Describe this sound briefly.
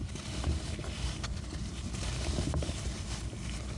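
Dry pressed black sand crushed and crumbled by hand, a continuous gritty rustle of powder sifting through the fingers with sharp crunches each time a chunk snaps.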